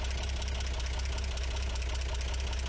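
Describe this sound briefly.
A 1963 Corvair's air-cooled flat-six engine running at idle with its valve covers off, with a repeating rotational knock. The owner first suspected loose rocker arms for the knock, but adjusting them makes no difference, and he comes to doubt that the valves are the cause.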